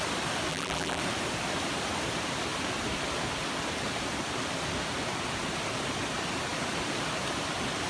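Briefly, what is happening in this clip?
Steady rush of a mountain waterfall, water pouring and splashing over rocks, an even hiss with no change in level.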